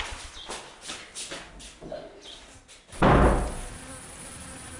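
Light paper rustles and taps, then one loud sudden thump a little past halfway. After the thump a steady high insect drone runs on.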